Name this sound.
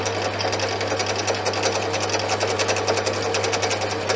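machine tool motor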